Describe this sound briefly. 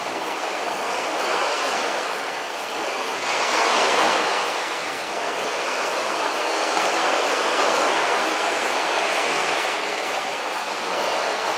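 Small waves washing onto the shore.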